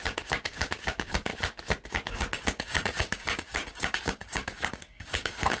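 Tarot deck being shuffled by hand: a quick, even run of card snaps, several a second, that stops about four and a half seconds in.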